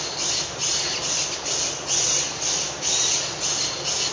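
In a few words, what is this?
robot motors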